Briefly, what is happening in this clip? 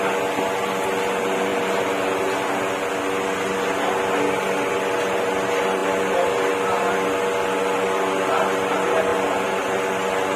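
Bamboo siam si fortune-stick cylinders shaken hard and fast.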